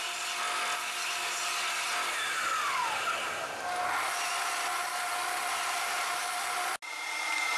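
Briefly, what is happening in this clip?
Belt sander running as a small titanium piece is pressed against the belt.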